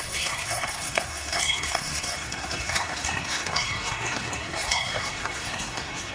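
Horses' hooves clip-clopping on the street as a team of draft horses pulls a horse-drawn steam fire engine past, with short ringing tones now and then.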